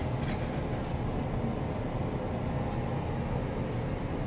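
Steady outdoor background noise of distant traffic: an even low rumble with hiss.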